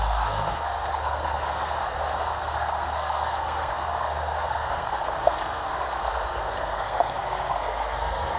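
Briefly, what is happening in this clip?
Running water flowing steadily, an even rushing sound like a stream or small waterfall.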